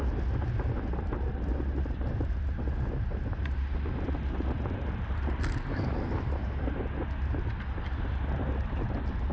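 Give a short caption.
Wind rushing over the microphone of a camera mounted on a road bike's handlebars while riding: a steady low rumble, broken by three sharp clicks.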